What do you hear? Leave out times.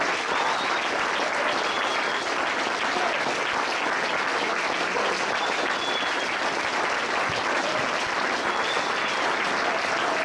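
Audience applauding, with some cheers and calls from the crowd.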